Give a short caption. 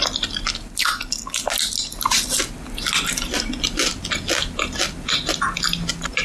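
Close-miked chewing of a chocolate-glazed donut topped with M&M candies, with many small sharp clicks and crunches throughout.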